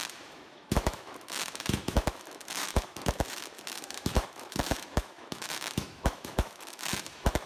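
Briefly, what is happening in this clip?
Consumer aerial fireworks firing and bursting overhead in rapid succession.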